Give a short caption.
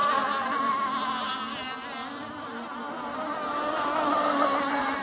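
Radio-controlled racing hydroplane's motor running flat out, a high-pitched buzz that wavers in pitch as the boat runs the course.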